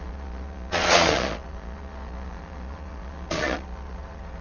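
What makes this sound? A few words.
electrical hum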